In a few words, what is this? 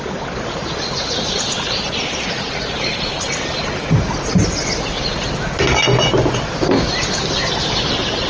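pouring liquid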